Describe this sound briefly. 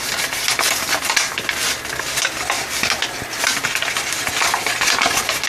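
Thin gold foil paper crinkling and rustling under the fingers as it is folded and creased into an origami star, with many crisp crackles in quick, irregular succession.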